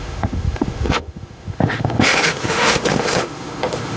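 Scattered sharp clicks and taps, a loud one about a second in and a quick run of them in the middle.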